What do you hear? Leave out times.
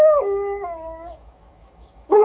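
A Golden Retriever barking in single sharp barks, with an Alaskan Malamute howling along in four long, wavering calls between them.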